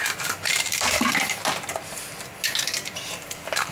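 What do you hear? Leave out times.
White plastic waste-pipe fittings being handled and fitted together. Irregular clicks, knocks and clatters come in several bursts as the T-piece, connector and trap parts are pushed and tightened into place.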